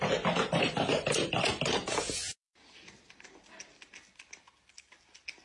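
A loud, dense clatter of sharp hits cuts off suddenly about two and a half seconds in. Then a cat chews on a cob of corn with faint, quick crunching clicks.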